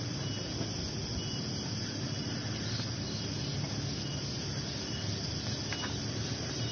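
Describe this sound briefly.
Steady outdoor ambience of chirring insects, with a faint repeated high chirp.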